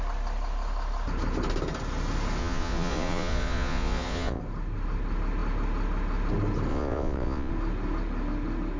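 Engine running steadily, a deep hum under a rough mechanical noise that turns duller about four and a half seconds in.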